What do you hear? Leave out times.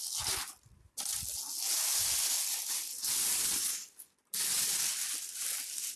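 Thin plastic bag crinkling and rustling in several loud bursts as it is pulled off a subwoofer by hand.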